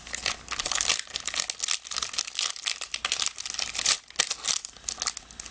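Gold foil card-pack wrappers crinkling as they are handled, a dense run of crackles.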